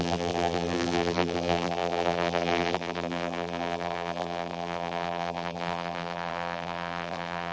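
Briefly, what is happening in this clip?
Electroputere LDE2100 (060-DA) Sulzer-engined diesel locomotive sounding its horn in three blasts.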